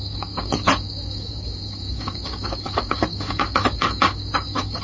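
A kitchen knife chopping tomato on a plastic cutting board: the blade taps the board a few times, then faster and unevenly from about two seconds in.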